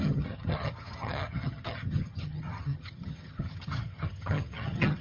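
Two bully-breed dogs wrestling, with short, irregular dog vocal noises and breaths coming in bursts as they tussle.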